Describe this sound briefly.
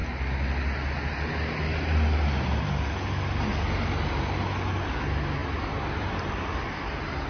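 Street traffic.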